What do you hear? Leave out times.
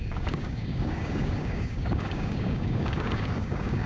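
Mountain bike rolling fast down a dirt and gravel trail: a steady rumble of wind on the microphone and tyre noise, with scattered clicks and knocks from the bike over the rough ground.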